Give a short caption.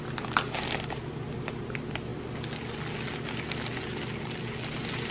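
Plastic zip-lock bag crinkling as black round diamond-painting drills are poured from it into a plastic tray, the small drills pattering and ticking as they land.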